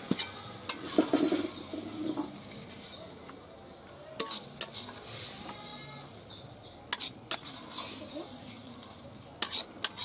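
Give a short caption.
Metal spatula stirring and scraping a vegetable curry in a metal wok, with a steady sizzle and sharp clinks of the spatula against the pan.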